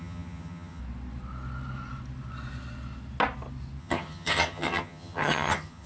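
A can clattering: a sharp clink about three and a half seconds in, a few knocks, then a louder clatter near the end.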